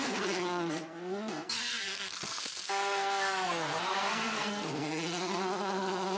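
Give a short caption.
World Rally Cars, turbocharged 1.6-litre four-cylinders, racing past one after another on a gravel stage. The engines rev hard, their pitch climbing and dropping repeatedly through gear changes, over tyres scrabbling on loose gravel. The sound changes abruptly several times as one car's pass gives way to the next.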